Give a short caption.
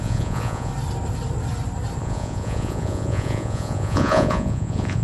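Cow being milked by hand, milk squirting in faint repeated streams into a steel bucket over a low rumble.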